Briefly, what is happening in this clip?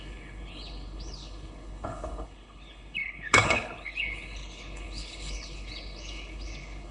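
Small birds chirping in repeated short phrases.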